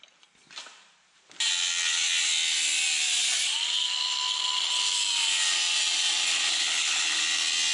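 Handheld angle grinder starting up with a sudden onset about one and a half seconds in and cutting into the steel exhaust pipe of a Smart fortwo CDI muffler, a loud steady whine whose pitch sags briefly as the disc bites into the metal, after a few soft handling clicks.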